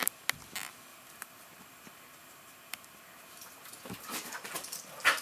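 Brittany fetching a thrown toy on carpet: a few soft taps and knocks, a quiet stretch, then more scuffling and a short dog sound near the end.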